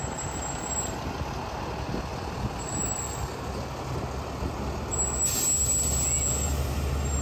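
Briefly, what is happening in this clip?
Fire trucks driving slowly past, engines running with road noise.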